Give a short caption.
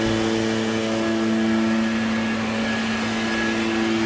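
Engine of a motorized backpack disinfectant sprayer running in a steady drone.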